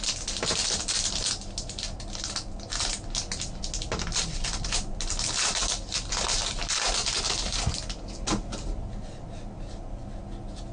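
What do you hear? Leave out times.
Foil trading-card pack being torn open and crinkled by hand.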